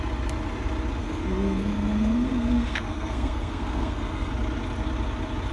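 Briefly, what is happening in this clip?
Steady low mechanical hum that pulses evenly.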